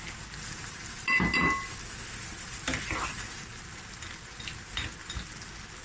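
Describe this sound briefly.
Chicken keema frying in a pan with a steady sizzle.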